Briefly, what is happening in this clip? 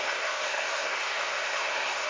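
Light clicks and rubbing as a plug and test probe are handled at a power inverter's outlet, over a steady hiss with a few faint steady tones.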